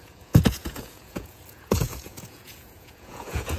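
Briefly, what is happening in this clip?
Freshly dug sweet potatoes being handled and set into a cardboard box: a handful of short, sharp knocks and scuffs, with soft rustling between.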